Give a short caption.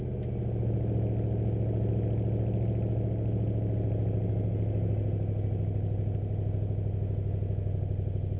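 Lexus GX 470's 4.7-litre V8 cold-started.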